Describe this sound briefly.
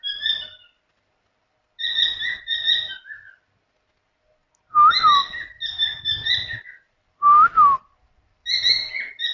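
Cockatiels calling.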